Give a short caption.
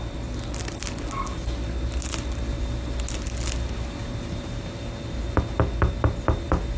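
Crisp crust of a freshly baked sourdough loaf crackling and clicking as hands turn and press it.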